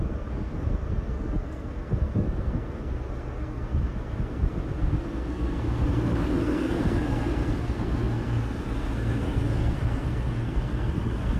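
CrossCountry Class 221 Super Voyager diesel multiple unit running in along the platform, its underfloor diesel engines and wheels on the rails growing louder from about five seconds in as it passes close by.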